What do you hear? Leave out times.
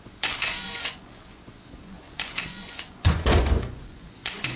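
Camera shutter clicks.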